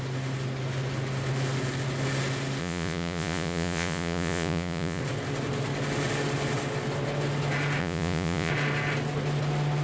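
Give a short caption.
M62 diesel locomotive's two-stroke V12 engine running steadily under load, heard loud from inside the cab.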